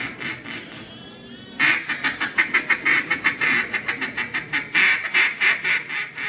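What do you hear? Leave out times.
Hand-blown mallard duck call, sounding runs of quick quacks. Each run opens loud and grows softer note by note, the loud-to-soft pattern of a hail call meant to reach and draw in distant ducks.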